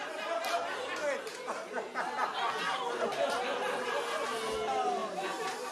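Several voices talking over one another in a large hall, indistinct chatter with no clear words.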